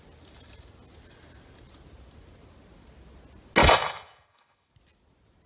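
A single 9mm pistol shot from a Taurus GX4 with a 3.1-inch barrel, about four seconds in, sharp and loud with a short ring-out.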